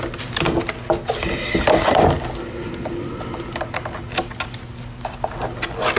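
Scissors snipping around a stamp on its backer sheet: quiet, irregular small clicks, with one louder snip just under two seconds in.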